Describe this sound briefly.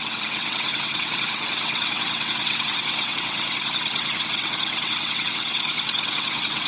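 Zlín Z-526F's Walter M137 inverted six-cylinder engine idling steadily on the ground with the propeller turning, in its pre-take-off engine check. The engine note holds even throughout, with no run-up.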